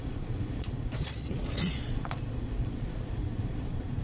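A sharp click, then a short scraping clatter about a second in and another click a little later: a plastic cookie cutter being handled and set down on a wooden board while clay discs are tried in the cups.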